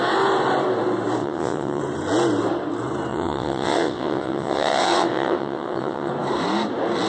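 Monster truck's supercharged V8 engine revving hard, its pitch climbing and dropping over and over, with several sharp louder bursts of throttle.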